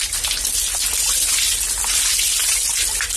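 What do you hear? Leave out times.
Water from a garden hose pouring over a person's body and splashing onto a concrete floor.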